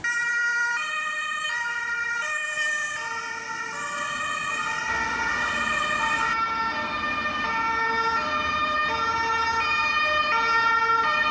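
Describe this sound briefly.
German two-tone emergency siren (Martinshorn) on an ambulance, alternating between a high and a low tone in a steady back-and-forth.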